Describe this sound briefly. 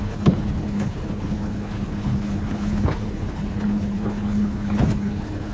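Boat's outboard motor running at a steady pitch, with three sharp knocks.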